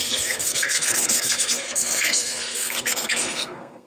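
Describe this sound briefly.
A dye-wet shop towel rubbed over the quilted maple top of a guitar body while wiping on a coat of yellow dye.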